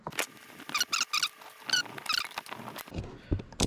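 Copper wire being twisted tight with vise grips around a plastic hood tab: short high squeaks in two clusters, about a second in and again past two seconds, with a few sharp clicks.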